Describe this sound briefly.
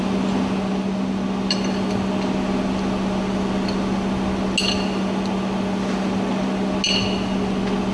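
A dozen or so sharp metallic clinks at irregular intervals as steel dismantling screws and a hand tool knock against the steel fuel pump top cover, two of them in quick succession late on. A steady low hum lies underneath.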